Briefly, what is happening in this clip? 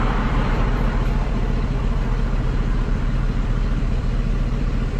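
Steady drone of a vehicle engine running.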